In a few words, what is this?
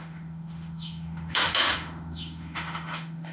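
power drill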